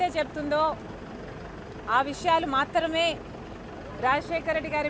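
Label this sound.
woman speaking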